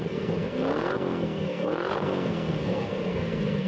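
Stock-exhaust 2005 Ford GT's supercharged 5.4-litre V8 revved while stationary: three quick blips, each climbing sharply and dropping back, the second followed by a slow fall before the last blip near the end.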